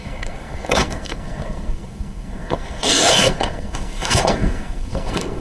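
Sliding-blade paper trimmer cutting a sheet of cardstock: a sharp click about a second in, then a brief rasping swipe of the blade through the card about three seconds in, and another click a second later.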